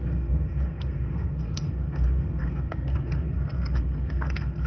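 Two cats crunching dry kibble from a bowl: quick, irregular crunches and clicks over a low steady hum.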